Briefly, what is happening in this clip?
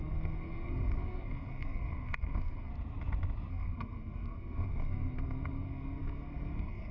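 Subaru Impreza GT's turbocharged flat-four, heard from inside the cabin, revving up through the gears and dropping back again and again during a flat-out run. Heavy low road rumble runs under it, with a few sharp knocks.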